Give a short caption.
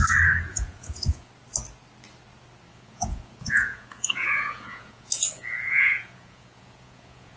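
Computer keyboard keys tapped a few at a time with short pauses between, as a short label is typed, mixed with a few sharp single clicks.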